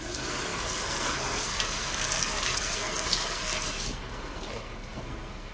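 Water running from a bathroom sink's mixer tap into the basin, shut off abruptly about three and a half seconds in.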